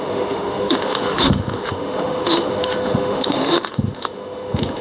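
Hands handling and peeling a layer of a homemade paper package: soft, scattered paper crinkles and small taps, with a faint steady hum underneath.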